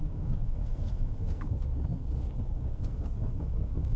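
Dodge Challenger R/T 392 with a six-speed manual rumbling unevenly in gear at very low speed off the throttle, with a few faint knocks as the car bucks and clunks. The owner puts the bucking down to something in the driveline that he cannot yet pin to a part.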